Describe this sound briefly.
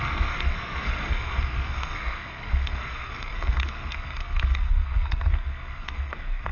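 Downhill mountain bike at speed: wind buffeting the microphone and knobby tyres running over dirt and roots, with frequent clicks and rattles from the bike's chain and frame over the bumps.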